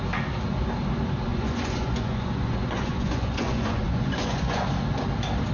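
Kitchen drawer slid open and utensils clinking and knocking as someone rummages through them: a scattering of short sharp clicks over a steady low hum.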